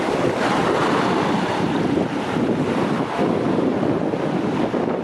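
Gentle surf washing onto a sandy beach, swelling about a second in, with wind rumbling on the microphone.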